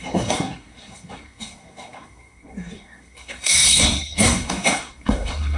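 Stifled laughter: three short, breathy bursts, the first about three and a half seconds in, with air buffeting the microphone.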